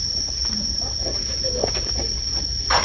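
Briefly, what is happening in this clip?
Steady high-pitched drone of insects, a cricket or cicada chorus, with a few brief clicks.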